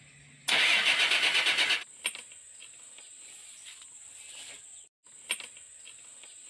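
Starter cranking the Nissan Condor truck's diesel engine in one burst of about a second and a half, with a fast rhythmic chug, stopping abruptly without the engine catching.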